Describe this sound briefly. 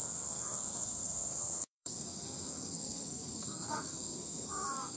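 Steady, high-pitched drone of a summer cicada chorus.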